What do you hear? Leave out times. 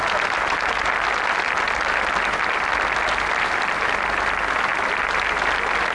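Studio audience applauding, a steady dense clapping that carries on at an even level.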